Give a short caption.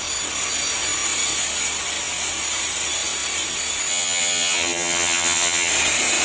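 Vertical band sawmill blade cutting through logs and timber.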